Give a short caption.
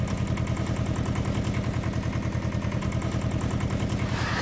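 Old Ford farm tractor's engine catches and runs with a steady, rapid chugging pulse.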